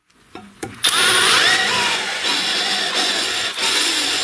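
Drill press clicking on about a second in, its motor whine rising as it spins up to speed, then running steadily with a step drill bit set against a steel plate.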